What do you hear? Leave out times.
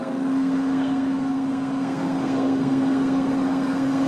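The ferry Salish Eagle's engines and machinery running steadily: a loud, constant low hum over a noisy mechanical bed.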